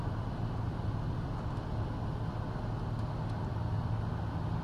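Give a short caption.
Steady engine and road rumble heard from inside a car cruising at motorway speed, a low, even drone with a faint hum.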